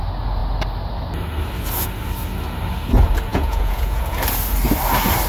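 A couple of dull thumps a little over two and a half seconds in, over a steady low outdoor rumble, as someone climbs into a minivan's driver seat; a click follows near the end.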